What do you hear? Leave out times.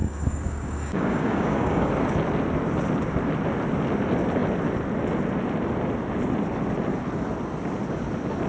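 Wind buffeting the microphone in gusts.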